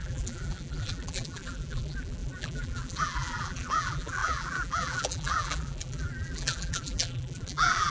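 Crows cawing in quick runs of harsh caws, one run about three seconds in and a louder one about seven and a half seconds in; the crows are agitated at a red fox eating their food. Between the runs come a few sharp clicks as the fox eats potato chips from a metal bowl.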